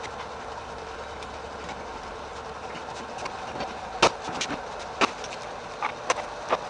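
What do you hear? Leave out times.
Refrigeration vacuum pump running steadily while it pulls the nitrogen charge out of the A/C system.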